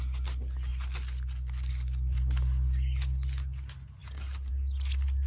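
Dry, papery outer scales of a rotting Hippeastrum bulb being torn and peeled off by gloved hands: scattered crackling and tearing. A steady low hum runs underneath and dips briefly about three and a half seconds in.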